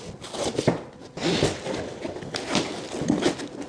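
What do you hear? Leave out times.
A cardboard shipping box being opened and unpacked: cardboard flaps rustling and scraping and a foam packing insert lifted out, with plastic wrap crinkling. Irregular rustles and small knocks.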